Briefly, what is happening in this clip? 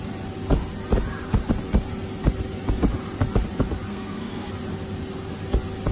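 Playground play noise over a steady hum.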